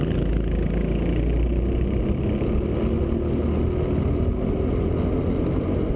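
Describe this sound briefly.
Racing kart's Honda GX160 single-cylinder four-stroke engine running hard on track.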